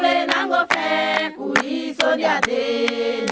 Boven-Suriname, Suriname - Futunakaba village women singing
Futunakaba village women singing. These women were participating in a project to learn them sustainable agriculture and hpow to sell their surplus on local markets. So for the first time they got money in their purse. Some men were happy with this extra income, others objected to it: women with thwie own money could get to much confidence and a big mouth. I asked a woman what she woulkd buy from her first well-earned money. She answered: "Matrassi!"
7 May 2000